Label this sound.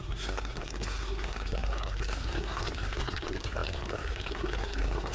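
water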